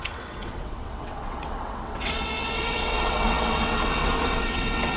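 A small electric precision screwdriver whining steadily as it backs out a pentalobe screw from the bottom edge of an iPhone 11. The motor starts about two seconds in, after a few faint ticks.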